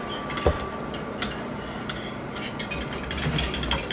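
A metal fork beating raw eggs in a bowl: irregular light clicks of the fork striking and scraping the side of the bowl, bunched together a little past the middle.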